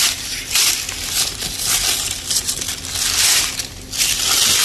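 Tissue paper rustling and crinkling as it is handled and pulled aside inside a cardboard boot box, in a series of short bursts with a longer rustle near the end.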